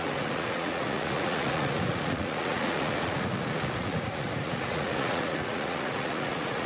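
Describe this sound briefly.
Cave Falls, a wide, low waterfall on the Fall River, rushing steadily with an even, unbroken noise of falling water.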